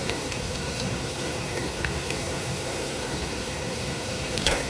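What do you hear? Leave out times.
Chicken kefta balls frying faintly in a pan, with a few light clicks of a utensil against the pan.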